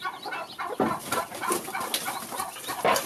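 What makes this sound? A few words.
rooster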